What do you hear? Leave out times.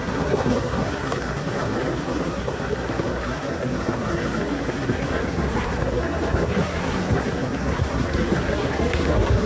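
Water rushing and splashing along a fishing kayak's hull as it moves steadily across a lake.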